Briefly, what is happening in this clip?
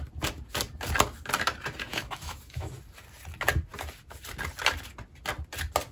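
A deck of tarot cards shuffled by hand: an irregular run of quick soft clicks and slaps as cards are slid and dropped from one hand to the other.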